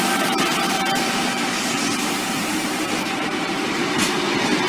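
A Sydney Trains V set double-deck electric train rolling past: a steady rumble of wheels on rail with a faint motor hum.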